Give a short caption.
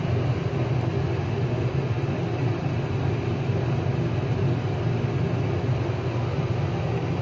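Steady low background hum, unchanging throughout, with no other distinct sounds.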